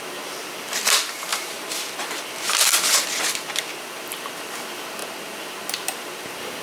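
Sharp clicks: a loud one about half a second in, another about two and a half seconds in followed by a brief clatter of smaller clicks, then a few faint clicks near the end, over a low steady hiss.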